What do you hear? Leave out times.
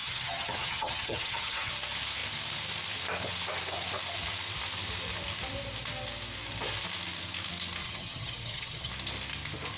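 A metal perforated skimmer clinks against a wok as fried cauliflower florets are lifted from hot oil.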